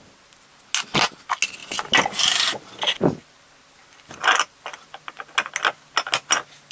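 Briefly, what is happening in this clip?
Small 3D-printed plastic jet-drive parts and a brass drive shaft handled by hand: scattered clicks, taps and light clinks.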